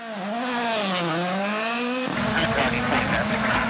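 Ford Puma Rally1 rally car's turbocharged four-cylinder engine held at raised revs at the stage start, its pitch rising and falling. About two seconds in the sound changes abruptly to a rougher, closer in-car sound of the engine still running.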